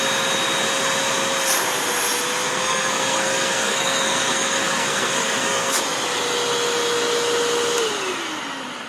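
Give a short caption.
Hoover upright vacuum's motor switched on and spinning up to a steady whine while drawing suction through its hose, sealed against a vacuum gauge to measure hose suction.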